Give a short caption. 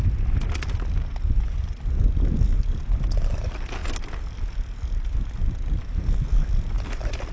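Wind buffeting the microphone in a heavy, low rumble, with scattered sharp taps and splashes.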